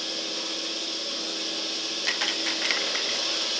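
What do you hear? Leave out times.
Steady mechanical hum with hiss from a running drag lift (T-bar ski lift), with a few short clusters of clicks and rattles.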